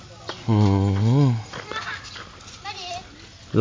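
A man's long drawn-out 'uhh' that rises and falls, with a few faint footsteps on a dirt path before and after it; a short faint wavering call sounds about three seconds in.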